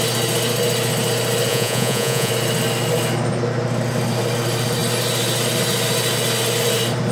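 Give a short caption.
Wood lathe running with a turning tool roughing the outside of a wet mulberry bowl blank. Under the rough, scraping cut the motor hums steadily. The cutting noise breaks off briefly several times, leaving only the lathe's hum.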